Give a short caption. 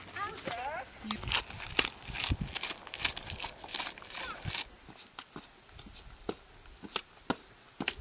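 Footsteps and trekking-pole tips tapping on a rocky dirt trail, heard as irregular sharp clicks.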